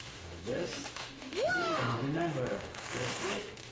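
Voices in a small room, with the rubbing and squeaking of a latex modelling balloon being twisted into a balloon animal.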